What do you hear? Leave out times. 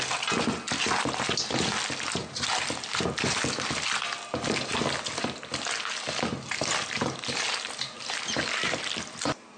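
Kimchi chili paste being scraped into a stainless-steel mixing bowl of green onions and stirred through them.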